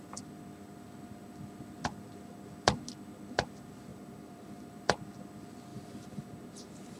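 Four light, sharp clicks of a gloved fingertip tapping a Vernier LabQuest touchscreen, spread over a few seconds with the loudest about two and a half seconds in, over a faint steady room hum. The taps run the spectrophotometer's calibration against a distilled-water blank.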